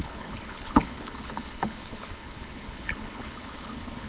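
Kayak paddling slowly through shallow water among reeds and floating sticks: light paddle-and-water sounds with a few sharp knocks, the loudest about a second in.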